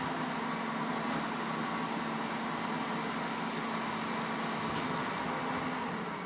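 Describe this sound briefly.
Autocar garbage truck with a McNeilus rear-loader body.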